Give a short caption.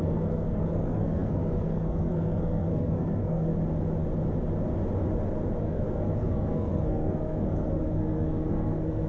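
Proton Wira 1.6 XLi's 4G92P four-cylinder engine running under way, a steady hum mixed with road noise. The engine note creeps up slowly a few times as the car gathers speed.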